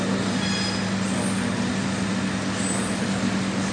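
Steady low machine hum at one constant pitch, with a few faint high chirps about every second and a half.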